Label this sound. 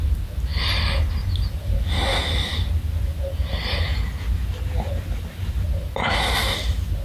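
dog breathing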